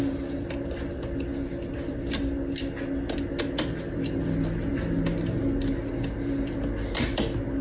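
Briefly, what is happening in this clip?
Small metal clicks and taps of a hex driver turning screws into scope ring mounts on a rifle's rail.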